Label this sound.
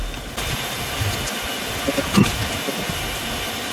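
knocks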